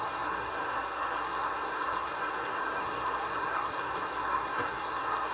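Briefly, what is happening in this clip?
Nostalgia electric ice cream maker running, its motor turning the canister in a steady mechanical hum made of several even tones, with a few faint clicks. The batch is in its last minutes of churning.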